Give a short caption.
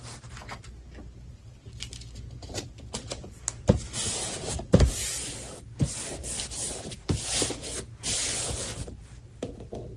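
Hands rubbing and smoothing a sheet of paper down onto a glued board: soft paper rustling and rubbing, with a few light knocks as things are picked up and set on the table.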